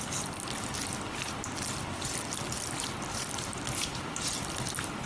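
A plastic spatula stirring shredded chicken in a mayonnaise dressing around a stainless steel bowl: faint wet squishing with many small ticks and scrapes against the metal.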